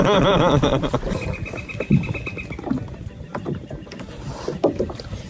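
A person's wavering, drawn-out vocal sound without words, fading out after about a second. Then low background with a few faint clicks.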